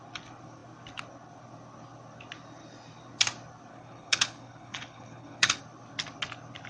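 Computer keyboard keys being typed in irregular strokes over a steady low hum. A few soft keystrokes come first, then louder, quicker ones from about halfway through.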